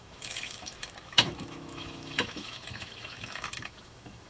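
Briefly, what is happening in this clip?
Water from a galley sink tap running into a plastic tub.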